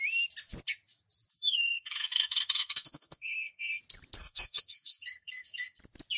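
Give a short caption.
Male brown-chested jungle flycatcher (sikatan rimba dada coklat) singing a long, unbroken run of quick varied whistles, chirps and trills, stringing together its learned phrases.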